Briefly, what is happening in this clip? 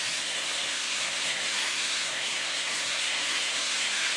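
Märklin model trains running on the layout.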